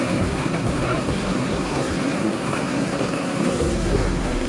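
An engine running steadily, with a low hum that grows stronger near the end.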